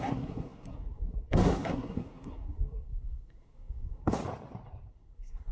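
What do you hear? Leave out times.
Jefferson 500-gram firework cake firing its aerial shells.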